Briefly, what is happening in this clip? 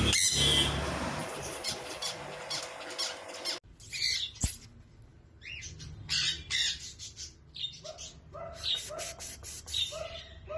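Sun conures calling with short, high-pitched squawks and chirps.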